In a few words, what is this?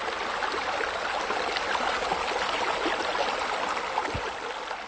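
water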